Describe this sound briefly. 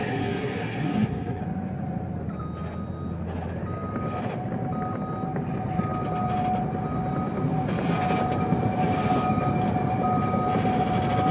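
Heavy diesel machinery running, a Cat 432F backhoe loader and a dump truck, with a reversing alarm beeping steadily.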